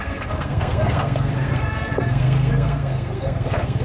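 Metal spatula scraping and clinking against a large iron wok as a heap of pasta is stirred, with a few sharp clicks of metal on metal. Underneath runs a steady low rumble.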